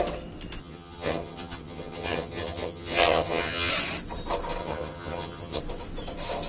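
Metal rubbing and scraping in short, irregular bouts, loudest about three seconds in, as a greased steel shaft is pushed through a bush in a TVS 50 moped frame.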